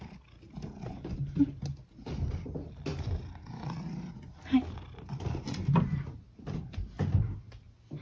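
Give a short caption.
Footsteps climbing wooden stairs: irregular low thumps and knocks, with rustling and a few short squeaks.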